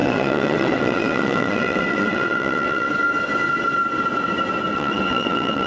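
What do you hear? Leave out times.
Metra commuter train's bilevel passenger cars rolling past close by: a loud rumble of wheels on rail with several high, steady ringing tones that sink slightly in pitch.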